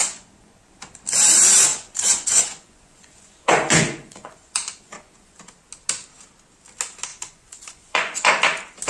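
Two short bursts of harsh scraping noise, then scattered sharp clicks and knocks, from work on a laptop's plastic top case around the keyboard.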